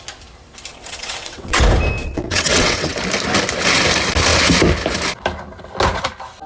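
Thin plastic carry-out bag rustling and crinkling loudly as takeout is pulled out of it, starting with a thump about two seconds in. A short knock follows near the end.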